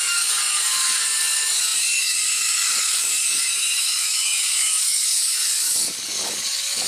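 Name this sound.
power drill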